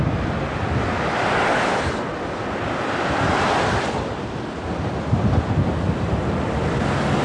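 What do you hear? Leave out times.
Street traffic passing a roadside: the rush of cars going by swells and fades several times, mixed with wind buffeting the camcorder microphone.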